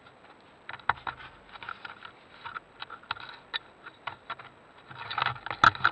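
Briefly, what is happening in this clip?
An animal handling the trail camera up close: irregular scratching, tapping and clicking on the camera's case.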